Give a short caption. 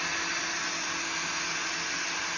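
Cordless drill running a 3 mm metal-cutting bit through the steel back of an electrical back box to make a pilot hole. It runs steadily at speed.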